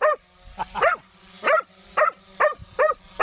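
A dog barking over and over in short, high yaps, about two a second, with a faint steady hum underneath.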